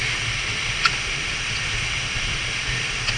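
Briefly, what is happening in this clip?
Wind buffeting an action camera's microphone outdoors: a steady, uneven low rumble with a hiss over it. About half a dozen faint sharp ticks are scattered through it.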